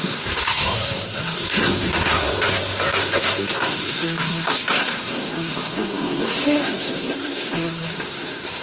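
Chopped onions and green chillies sizzling in oil in a metal kadhai as a steel spoon stirs them, with several sharp clinks of the spoon against the pan. The onions are being fried until they brown.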